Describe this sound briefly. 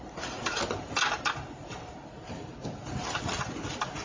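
Boiled crawfish being peeled and eaten close to the microphone.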